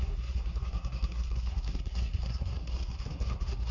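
C5 Corvette Z06's LS6 V8 idling steadily, heard at the tail of the car: a deep, pulsing low rumble through catless headers and the stock titanium axle-back exhaust, with a swapped camshaft, running pretty smooth.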